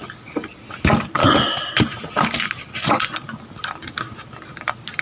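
Handling noise from a phone being moved about: scattered clicks, knocks and rustles, busiest between about a half and three seconds in.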